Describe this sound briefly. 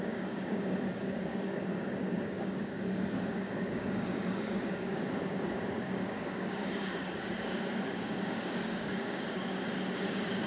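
Jet aircraft engines running on an airport apron: a steady drone with a hum and a hiss, unchanging throughout.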